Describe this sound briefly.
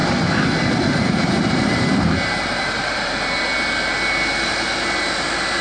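Jet engine of a jet-powered school bus running with a steady high whine. It is lit into three loud rumbling afterburner blasts.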